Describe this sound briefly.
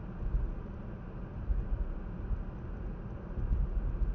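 Steady low road and engine rumble of a car driving on a snow-covered road, heard from inside the cabin.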